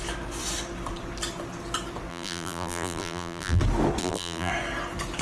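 Close-miked eating of jjamppong noodle soup: chewing and wet mouth clicks, with a louder burst of eating noise about three and a half seconds in.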